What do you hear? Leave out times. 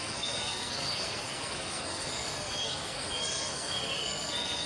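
Outdoor ambience.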